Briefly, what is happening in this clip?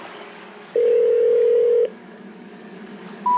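Telephone-line tones.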